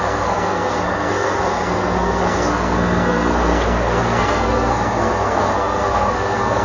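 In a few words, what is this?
electric motor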